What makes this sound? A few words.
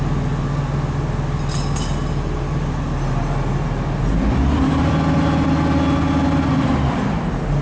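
crane engine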